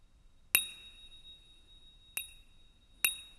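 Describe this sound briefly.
Molecular NMR spectroscopy signals played as sound.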